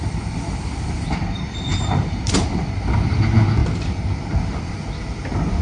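Steam locomotive running slowly tender-first, a steady low rumble with scattered clanks and creaks and a sharp knock about two and a half seconds in.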